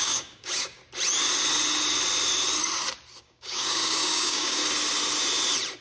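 Cordless drill boring countersunk pilot holes into walnut rudder cheeks: two quick spurts, then two steady runs of about two seconds each that rise in pitch as the motor spins up, and a short spurt at the end.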